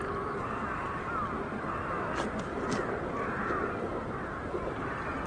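A large flock of birds calling, many overlapping calls running together into a steady chorus, with two sharp clicks about two and a half seconds in.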